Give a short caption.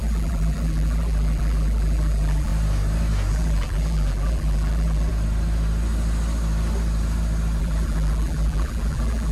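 Engine and road noise of a utility vehicle heard from inside its cab while driving: a steady low engine drone.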